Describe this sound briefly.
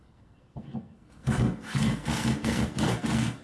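Cordless impact driver driving drywall screws into a ceiling patch.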